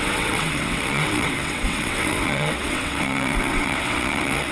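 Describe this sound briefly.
Several dirt bike engines revving up and down together as the riders race around the course, the pitches rising and falling over one another.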